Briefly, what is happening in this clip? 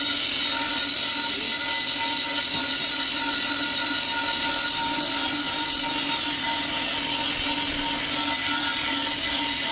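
Electric angle grinder running at speed with its disc pressed against a steel tank's surface, a steady whine over a continuous grinding hiss, grinding the metal down to clean bare steel.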